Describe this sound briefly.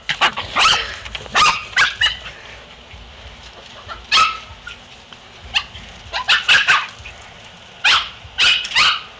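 A dog barking: about twenty short, sharp barks in irregular bursts of one to four.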